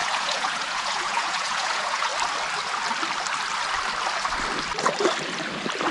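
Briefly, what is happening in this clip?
A shallow creek running low, a steady trickling rush of water over its bed.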